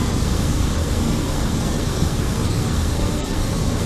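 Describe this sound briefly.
Steady low background noise with no distinct events: the room tone of the recording, with a low rumble.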